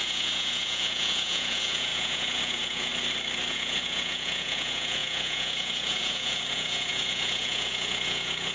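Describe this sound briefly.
Woodland Mills HM126 bandsaw sawmill's gas engine picks up.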